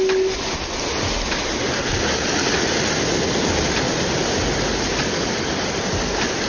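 Ocean surf washing and breaking over jetty rocks, a steady rushing hiss, with wind buffeting the microphone in low rumbles.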